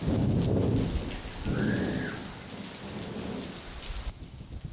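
Heavy rain pouring steadily in a thunderstorm, with a loud rumble of thunder about half a second in and a weaker one soon after. Near the end the rain's hiss cuts off abruptly, leaving a quieter, crackling background.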